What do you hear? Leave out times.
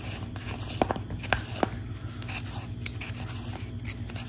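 Baseball cards being handled and flipped through: scattered soft clicks and rustles of card stock.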